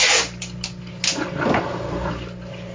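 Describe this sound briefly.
Panasonic 16 kg top-load washing machine starting its spin cycle: a steady low motor hum with water sounds and a regular beat of short swishes.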